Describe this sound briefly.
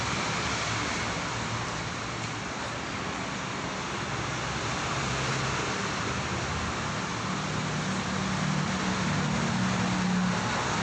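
Steady rushing noise of running water, with a faint low hum underneath.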